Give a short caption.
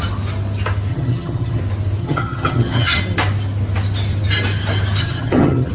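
Breakfast buffet room sound: scattered clinks of dishes and cutlery over a steady low hum.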